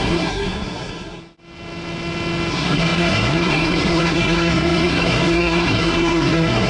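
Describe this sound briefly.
Brushless electric motor and 10x7 propeller of a 1.8 m foam FPV plane, heard from the camera on board, holding one steady pitch under a rush of wind noise.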